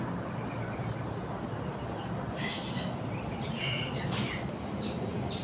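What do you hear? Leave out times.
Small birds chirping over a steady background hiss.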